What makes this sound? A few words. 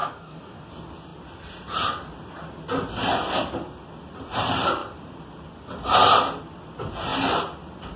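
trowel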